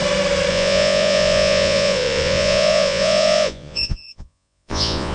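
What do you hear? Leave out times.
FPV quadcopter's brushless motors humming steadily, wavering and dipping in pitch.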